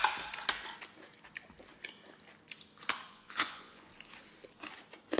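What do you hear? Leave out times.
Close-miked eating: chewing crunchy salad and raw vegetables.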